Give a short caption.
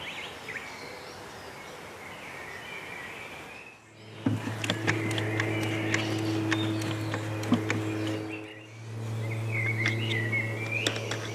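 Birds chirping over outdoor background noise.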